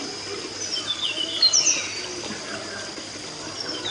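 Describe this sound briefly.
Forest birds calling.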